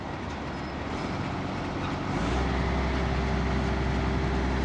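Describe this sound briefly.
Heavy diesel engines of a Kalmar container reach stacker and a container lorry running, their engine note rising and falling as they work.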